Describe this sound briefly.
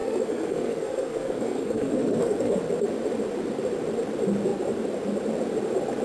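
Steady bubbling and gurgling heard underwater: air streaming out of the sea-walking helmets and rising as bubbles. A few faint knocks break in now and then.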